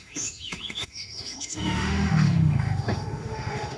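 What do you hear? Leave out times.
Small birds chirping in quick high twitters.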